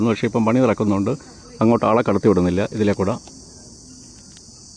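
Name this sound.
speech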